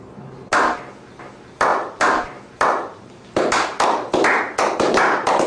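A slow clap by a small group of men: single hand claps about a second apart, each with a short echo, speeding up into quicker clapping over the last couple of seconds.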